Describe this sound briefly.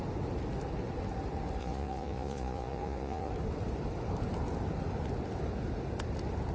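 Snowstorm wind blowing in a steady, deep rush, with a faint whistle in it for most of the stretch. Scattered sharp crackles and pops of burning firewood sound over it.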